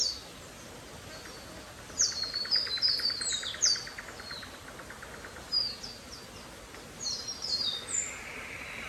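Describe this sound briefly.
Small forest birds chirping in short, high runs of notes again and again, over a quiet forest background.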